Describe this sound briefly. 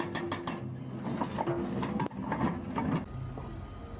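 Hydraulic breakers on large crawler excavators hammering rock in runs of rapid, evenly spaced blows, over the machines' running diesel engines.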